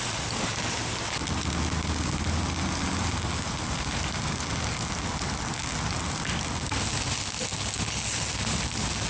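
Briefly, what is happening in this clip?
Marinated lamb sizzling on a wire grill over fire-pit coals, with the embers crackling lightly.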